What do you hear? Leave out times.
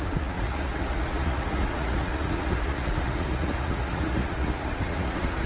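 Cabin noise of a Cessna Citation Bravo taxiing, its twin Pratt & Whitney PW530A turbofans at idle: a steady rush with a faint steady hum.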